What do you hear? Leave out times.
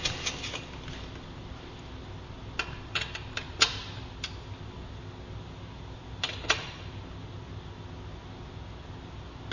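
Metal wrenches clicking and clinking in short, irregular clusters of sharp clicks as a motorcycle chain adjuster's jam nut is held with one wrench and tightened with another.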